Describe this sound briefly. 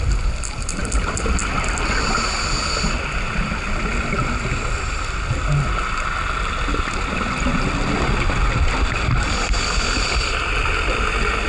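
Underwater sound from a diver's camera.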